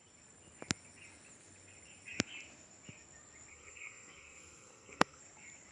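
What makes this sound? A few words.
birds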